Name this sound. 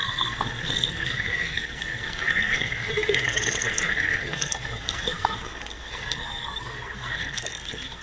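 water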